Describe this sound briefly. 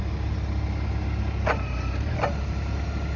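Terberg TKL-M truck-mounted forklift's engine running steadily as the machine is driven.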